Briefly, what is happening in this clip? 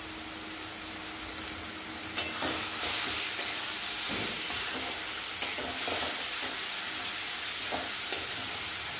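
Onion-tomato masala sizzling in oil in a metal kadai as it is stirred, with a steady frying hiss and a spatula scraping and knocking against the pan at irregular moments.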